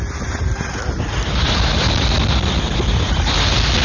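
Wind buffeting the microphone of a camera moving down a ski slope: a loud, steady low rumble with a rushing hiss above it.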